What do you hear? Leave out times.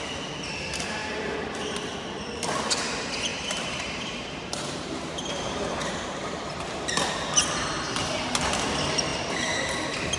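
Badminton rackets striking shuttlecocks during rallies on several courts, sharp hits at irregular intervals, over background voices.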